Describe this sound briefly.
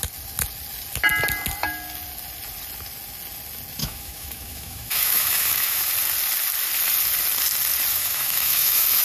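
Thin slices of wagyu beef sizzling steadily as they sear in a hot frying pan on a gas camping stove.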